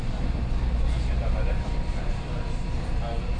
Tongluo Township, Miaoli County - Local Train
from Miaoli Station to Tongluo Station, Zoom H4n+ Soundman OKM II